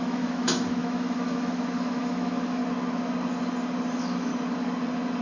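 Steady low machine hum with a clear droning tone, and one short click or rustle about half a second in.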